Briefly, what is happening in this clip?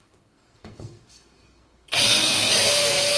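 Cordless drill running at speed, boring a hole into a wooden board, a steady whine with the rasp of the bit cutting.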